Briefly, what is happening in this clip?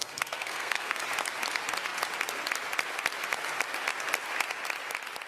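Audience applauding.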